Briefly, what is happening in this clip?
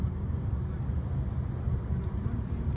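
Steady low rumble of a car heard from inside the cabin, engine and road noise, with a few faint ticks.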